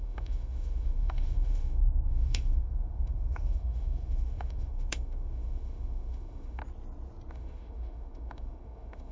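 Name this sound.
drone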